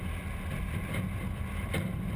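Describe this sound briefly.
1951 Packard's straight-eight engine running steadily, picked up by a camera mounted on the hood, with some wind on the microphone.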